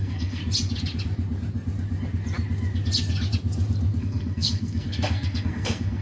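Newborn Shih Tzu puppies giving short, high squeaks while nursing, several times, the loudest near the end. Under them runs a steady low mechanical hum with a fast, even pulse.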